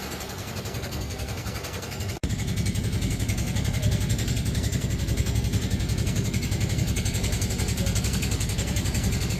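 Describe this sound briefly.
Motorboat engine running steadily, a continuous pulsing rumble.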